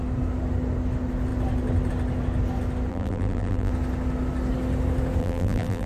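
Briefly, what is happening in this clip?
Volvo B7TL double-decker bus heard from inside the passenger saloon while under way: a steady engine drone and road rumble with the bus's hoover-like whine.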